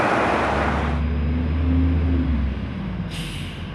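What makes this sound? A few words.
fire truck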